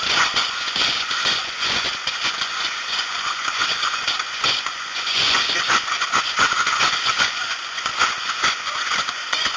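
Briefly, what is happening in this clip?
Structure fire burning and crackling: a continuous, dense run of sharp snaps and pops over a steady hiss.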